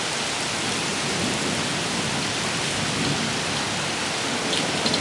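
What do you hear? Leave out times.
Thunderstorm: heavy rain falling steadily on wet pavement.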